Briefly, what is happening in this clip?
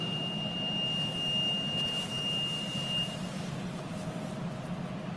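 Touch-free car wash water jets spraying the car, heard from inside the cabin as a steady hiss over a low machine hum.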